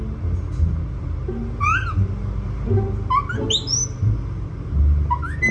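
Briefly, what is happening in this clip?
Baby monkey giving short, high-pitched squeaks in a few bouts, each squeak rising and falling in pitch, over a low rumble with soft knocks.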